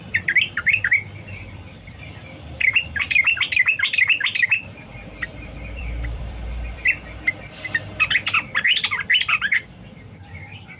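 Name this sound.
bulbul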